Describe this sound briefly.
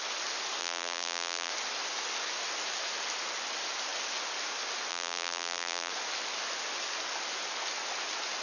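Steady rain falling on pavement: an even, unbroken hiss of dense drops, mostly high-pitched with little low rumble.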